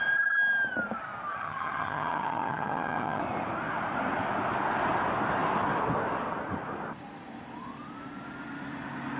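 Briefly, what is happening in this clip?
Police car siren.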